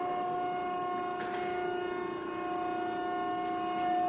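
The hydraulic pump of a Wysong 60-ton CNC hydraulic press brake running, giving a steady hum with a few even overtones.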